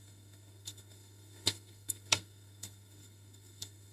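A few faint, sharp clicks and taps of a RAM module being worked out of a MacBook Pro's memory slot as its retaining clips are pulled aside. The sharpest click comes a little past halfway, over a faint low hum.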